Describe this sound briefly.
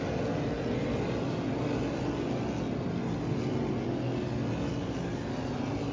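A field of modified race cars' V8 engines running together at speed, a steady loud drone with several engine notes rising and falling as the cars come round and pass.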